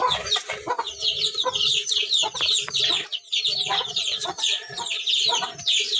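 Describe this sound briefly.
Chickens clucking, with a busy stream of rapid, high chirps.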